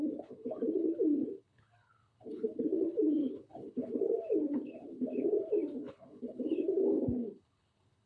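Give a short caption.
Domestic pigeons cooing over and over, a steady run of low, pulsing coos. Several short, louder rustling bursts break in.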